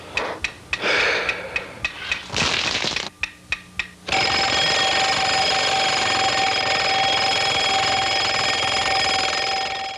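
A mechanical dial timer ticks, about three ticks a second, with two short hissing rushes among the ticks. About four seconds in, its alarm bell starts ringing loudly and steadily, then cuts off abruptly about six seconds later.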